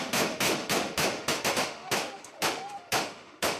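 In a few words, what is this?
bangs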